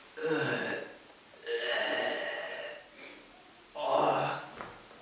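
A man's heavy, voiced gasps and sighs, three of them, the middle one the longest: the groaning breaths of someone exhausted and hurt.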